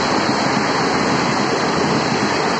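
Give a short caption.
Even, loud rushing roar of express-train coaches passing close by at high speed as two trains cross each other.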